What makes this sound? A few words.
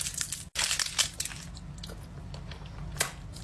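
crumpling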